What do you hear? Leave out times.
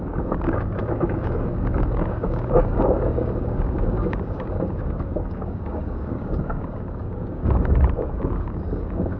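Jeep Wrangler engine running low and steady as it crawls over a rocky trail, heard from inside the cab, with scattered clicks and knocks from rocks under the tires.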